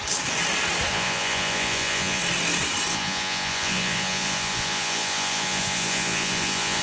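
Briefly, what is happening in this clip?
CNC metal spinning machine running, its spindle turning a metal blank while the forming roller presses it into a tapered cone.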